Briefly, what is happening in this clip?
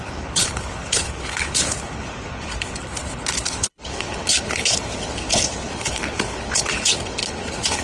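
Dry leaves and plant stems crackling and snapping in quick, irregular sharp clicks.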